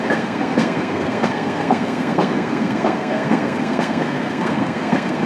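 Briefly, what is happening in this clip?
Passenger train running on a heritage line, heard from an open window of a Mk2 coach. Steady rolling wheel and wind noise, with irregular sharp clicks as the wheels cross rail joints.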